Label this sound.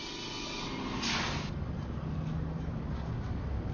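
SUV engine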